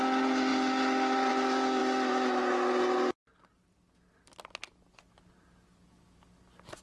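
A train whistle sounding a steady chord of several notes, cutting off abruptly about three seconds in. Then faint clicks over a low hum.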